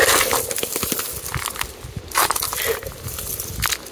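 A few footsteps crunching on dry, gravelly dirt, spaced out with quiet between them.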